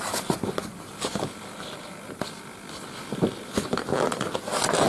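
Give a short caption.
Hands handling felt and paper craft materials close to the microphone.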